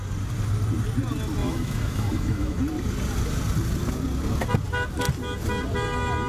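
Car horns honking over a steady rumble of traffic: one short blast right at the start, then several more toots between about four and a half and six and a half seconds in.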